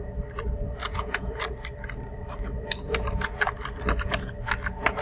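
Computer keyboard being typed on, faint: a few scattered key presses at first, then a quicker, irregular run of keystrokes from about halfway as an email address is entered.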